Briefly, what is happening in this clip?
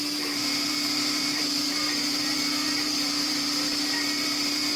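A vacuum table's suction motor runs with a steady whine. Over it, the CNC router's stepper motors sing in short rising and falling pitches as the gantry moves the laser head through curves while cutting.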